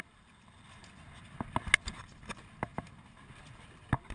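Irregular knocks and thumps on a fibreglass boat's deck and hull, like footsteps and gear being bumped. A cluster comes about two seconds in and louder ones near the end, over a low steady wash of wind and water.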